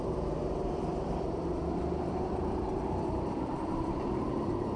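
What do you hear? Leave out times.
Go-kart engine running under load, its pitch rising and falling with the throttle through the corners.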